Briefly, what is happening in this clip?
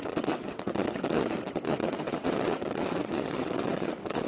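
Daylight fireworks battery: a dense, rapid barrage of bangs from many small aerial reports bursting overhead, nearly continuous, with a few brief lulls.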